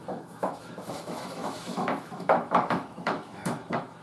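A hand wiping oil around a round metal baking pan: soft rubbing, then a run of sharp clicks and knocks from about halfway in as the pan is handled.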